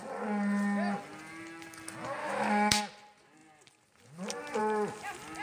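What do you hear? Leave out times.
A herd of cattle mooing and bawling as it is driven along, several cows calling at once in long overlapping calls.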